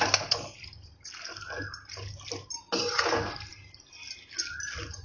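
A spoon stirring and tossing cooked macaroni in a metal pan: a few separate wet, scraping strokes with quieter pauses between them.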